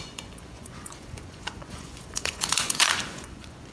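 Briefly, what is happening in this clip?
Hands cracking and pulling apart the shell of a cooked lobster.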